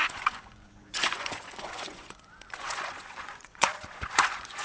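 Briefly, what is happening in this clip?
Machete chopping at harvested coconut bunches, cutting through the stalks and dry fronds.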